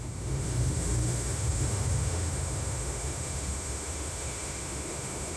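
Granulated sugar poured from a glass into a stainless steel saucepan onto cocoa powder: a soft, steady hiss that starts about half a second in.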